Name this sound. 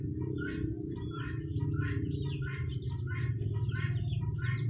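chick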